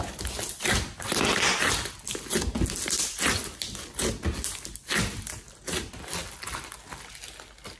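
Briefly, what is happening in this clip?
Hands kneading, poking and stretching a large lump of glittery slime mixed with clay and floam beads: sticky crackling and popping, in four louder spells with quieter squishing between.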